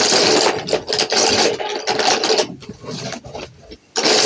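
A colouring tool scratching back and forth on a colouring-book page in quick, dense strokes. The strokes thin out past the middle, and a loud run of strokes starts again near the end.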